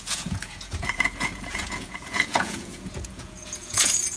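Dry Timothy hay rustling and crackling as a hand stuffs it into a small plastic pot, with irregular sharp clicks and a few louder spurts.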